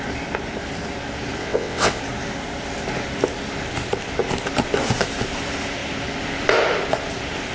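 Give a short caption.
Kitchen knife cutting and chopping through a crispy deep-fried duck, knocking against a plastic cutting board.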